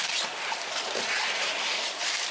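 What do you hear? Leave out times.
Footsteps scuffing and crunching on a gritty stone floor strewn with dry leaves, mixed with clothing and camera-handling rustle.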